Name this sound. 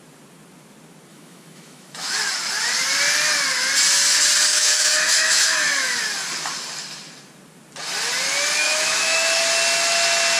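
electric cutter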